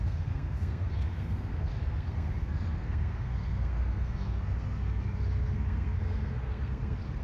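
Outdoor ambience: wind rumbling on the microphone, with faint bird chirps repeating every half second or so.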